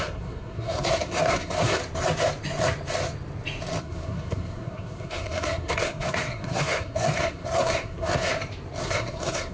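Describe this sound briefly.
Knife chopping a small onion on a wooden chopping board.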